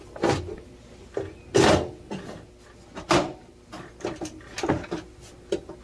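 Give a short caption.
Metal side panel of an HP Envy desktop PC case being fitted onto the case rails and pulled back off: a series of sharp clacks and knocks.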